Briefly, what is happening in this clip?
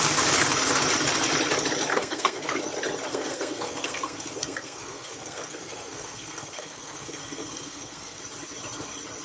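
Countertop blender running at high speed, blending a jar of ice, ice cream and oat milk into a shake.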